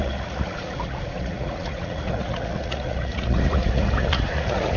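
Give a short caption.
Steady low rumble of wind on the microphone mixed with the propane burner under a pot of frying oil, with a few light metallic clicks from a wire spider strainer against the pot.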